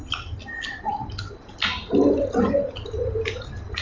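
A person chewing a crispy, flaky ghee parotta close to the microphone: scattered crunches and mouth clicks, the sharpest about one and a half seconds in.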